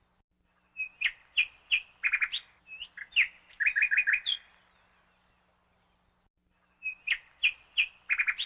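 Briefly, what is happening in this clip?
Looped recording of bird chirping.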